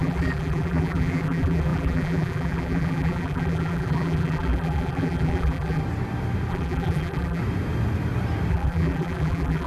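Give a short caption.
Steady low rumble of engine and airflow noise heard inside the cabin of a Boeing 787-8 airliner descending on approach with its flaps extended.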